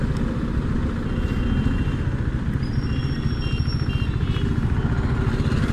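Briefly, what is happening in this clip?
Motorcycle being ridden: the engine runs steadily under road and wind noise.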